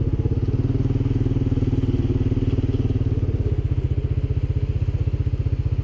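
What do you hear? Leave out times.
ATV engine running steadily under way, a low, even engine note.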